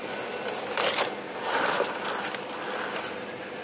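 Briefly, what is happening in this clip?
RC rock crawler on 1.9-inch wheels driving over snowy concrete rubble: the thin, steady whine of its electric motor.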